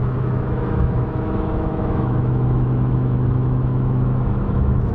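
Car engine running at a steady cruise with tyre and road noise, heard from inside the cabin while driving: a steady low hum.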